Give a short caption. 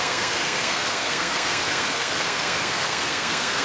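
Wide, multi-tiered waterfall pouring over stepped rock terraces: a loud, steady rush of falling water.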